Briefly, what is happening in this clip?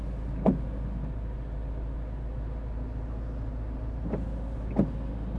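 Car windshield wipers on intermittent, heard from inside the cabin.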